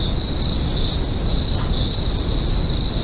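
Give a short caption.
Insects chirping.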